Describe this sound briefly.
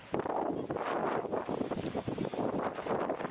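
Wind buffeting the camera's microphone.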